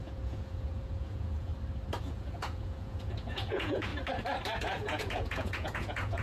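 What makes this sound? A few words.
laughter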